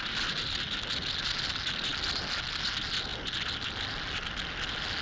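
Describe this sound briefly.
Steady rush of wind over the microphone on a Suzuki SV1000S motorcycle cruising at highway speed, with the bike's V-twin engine and road noise underneath.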